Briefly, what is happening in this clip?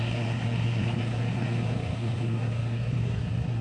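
John Deere 5075E tractor's diesel engine running at a steady speed.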